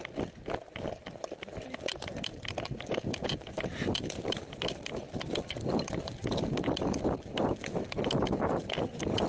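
Footsteps of a person on foot in woodland, with crunching and clicking underfoot and from carried gear, picking up into a quicker, regular stride in the second half.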